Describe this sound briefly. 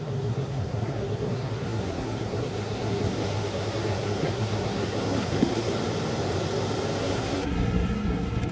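Automatic car wash heard from inside the car's cabin.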